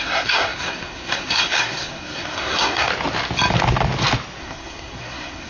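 A toddler making a string of short, high-pitched squeals and babbles, a few a second. About four seconds in there is a brief, muffled clatter of handling noise, then it falls quiet.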